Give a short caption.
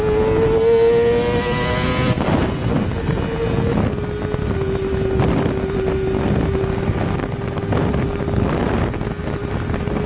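2007 Kawasaki ZX-6R inline-four at high revs through an Akrapovič Evolution exhaust, heard onboard with wind rush.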